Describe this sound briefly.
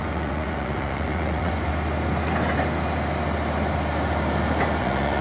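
Motor vehicle engine running steadily with a low hum.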